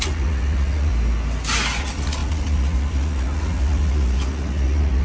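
Steady low drone of a boat's engine, heard inside the cabin, with a brief hiss about two seconds in.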